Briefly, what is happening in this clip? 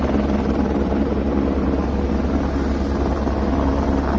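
Helicopter rotor and engine drone, steady and loud, cutting in and out abruptly.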